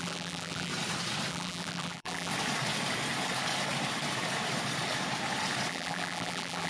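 Steady rushing background noise, with a momentary dropout about two seconds in.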